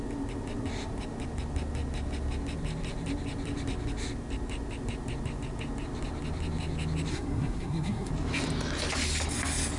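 Colored pencil scratching on toned gray drawing paper in quick, short, regular strokes, several a second, as fur is shaded in black. About a second before the end there is a louder rustle and slide as the sheet is turned on the desk.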